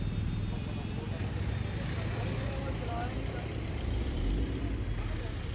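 Motor vehicles running close by: a motorcycle engine as it rides past early on, then an ambulance van driving, with engine noise swelling about four and a half seconds in. Voices are in the background.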